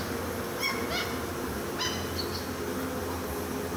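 Gulls calling: a short run of brief high calls about a second in and another short call at two seconds, while the flock jostles over bread.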